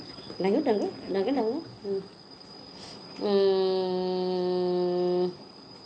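A woman's voice holding one steady hummed note for about two seconds, after about a second of short voice sounds.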